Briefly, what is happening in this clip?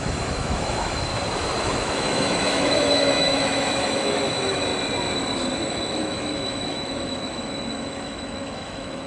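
TILO Stadler FLIRT electric multiple unit running in and slowing past the platform: rolling rumble with an electric motor whine that falls in pitch as it brakes, over a thin steady high squeal.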